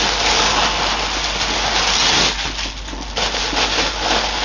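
Plastic packaging rustling and crinkling as it is handled, an irregular papery rustle that swells briefly about one and a half seconds in.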